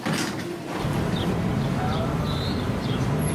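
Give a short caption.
A single sharp knock.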